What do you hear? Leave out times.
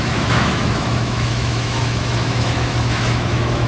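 Richpeace single-head quilting machines running together on a factory floor.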